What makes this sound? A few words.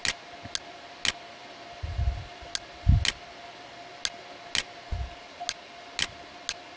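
computer mouse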